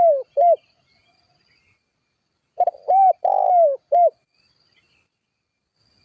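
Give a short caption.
Spotted dove (tekukur) cooing.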